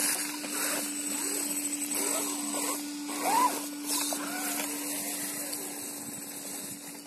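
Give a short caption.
An Axial Wraith RC rock crawler's electric motor and gears whining as it crawls over rock, with scrapes and knocks from its tyres and chassis and a few louder knocks.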